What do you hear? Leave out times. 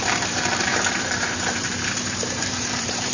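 Steady rush of heavy rain and running, gushing water, with a constant low hum underneath.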